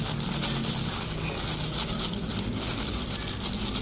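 Thin plastic takeaway bag crinkling and rustling in irregular little crackles as chicken noodles are shaken out of it onto a plate.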